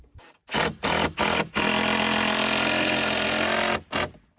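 Cordless drill driving a screw into a wooden wall board: three short trigger bursts, then a steady run of about two seconds, then one more short burst.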